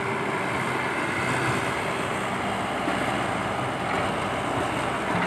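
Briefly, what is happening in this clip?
Komatsu PC120-5 crawler excavator's diesel engine running steadily with a held tone over it, broken by a few sharp clanks.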